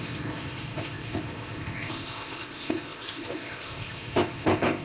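Spatula stirring a potato and fenugreek curry in a pan, with the water just added and the gravy sizzling on the heat. There are scattered scrapes and one knock about three seconds in, then three sharp knocks of the spatula against the pan near the end, the loudest sounds.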